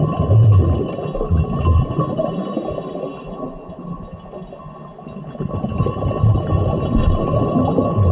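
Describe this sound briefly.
Scuba diver breathing through a regulator underwater.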